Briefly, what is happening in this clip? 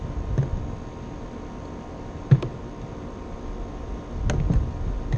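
Cowling of a Mercury 60 hp four-stroke outboard being fitted back into place: a few sharp knocks and clicks.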